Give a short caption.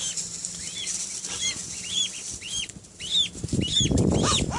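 Mute swan cygnets peeping.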